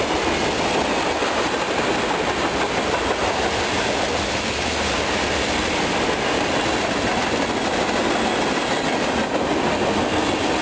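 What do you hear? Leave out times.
Freight train of tank cars and covered hoppers rolling past, its steel wheels making a steady, unbroken noise on the rails.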